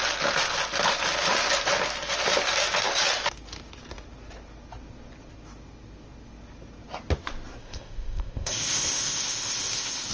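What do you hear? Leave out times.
Food frying in a pan.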